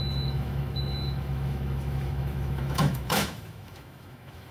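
A steady low machine hum runs and then cuts off abruptly about three seconds in, right after two sharp clicks.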